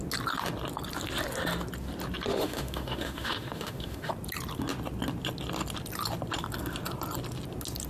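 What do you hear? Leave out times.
Close-miked crunching and chewing of green papaya salad and raw vegetables, a steady run of irregular crisp bites and chews.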